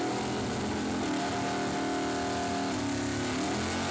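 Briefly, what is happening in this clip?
Oldsmobile drag car's engine idling.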